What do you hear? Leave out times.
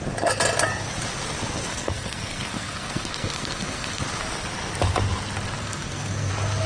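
Mussels and cheese cooking in a metal pan over a wood fire: a low, steady sizzle with the fire's scattered sharp crackles.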